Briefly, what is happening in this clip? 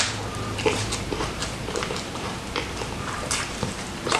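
Close-miked eating of crispy fried chicken (ayam geprek) and rice: biting and chewing, with many short crunches, crackles and wet mouth sounds.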